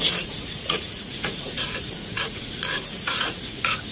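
Spoon stirring coconut-milk powder into water in a small cup: a run of short scraping clinks, about two a second.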